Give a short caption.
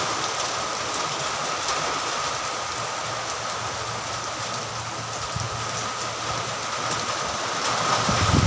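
Light rain falling steadily on leaves and plants, an even hiss of drizzle.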